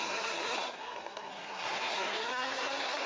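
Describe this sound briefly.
Several demolition derby car engines revving hard at once, a loud, dense noise.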